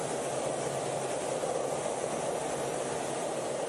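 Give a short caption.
Steady jet engine and airflow noise inside an F/A-18 cockpit in flight: a constant rushing drone that holds an even level with no change in pitch.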